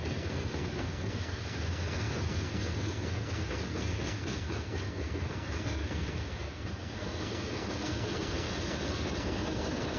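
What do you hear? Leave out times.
Freight train of covered hopper cars rolling past close by, a steady rumble with the wheels clacking over the rail joints.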